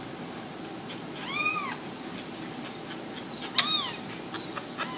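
Kittens mewing: two short, high-pitched mews, one about one and a half seconds in and another near four seconds, each rising and then falling in pitch, with a few faint taps after the second.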